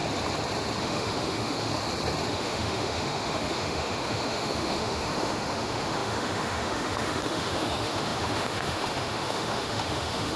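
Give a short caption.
Steady rushing of stream water pouring over a small drop beside a stone gabion wall.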